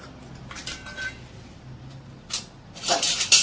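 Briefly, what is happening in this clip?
Scattered clinks and taps of kitchen utensils and dishes.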